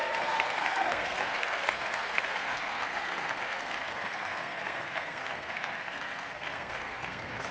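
Large seated audience applauding, loudest at the start and slowly fading.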